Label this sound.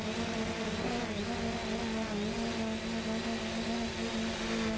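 drone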